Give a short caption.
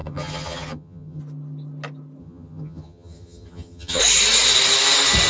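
Wire brush scrubbing rusty steel wrenches in soapy water, in short irregular scratchy strokes.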